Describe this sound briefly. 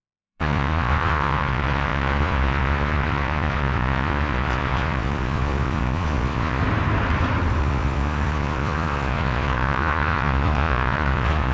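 Steady outdoor background of distant road traffic.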